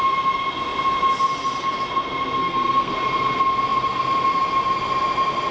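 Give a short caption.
WMATA Metrorail train of Rohr 1000-series and Breda 3000-series cars pulling out of the station.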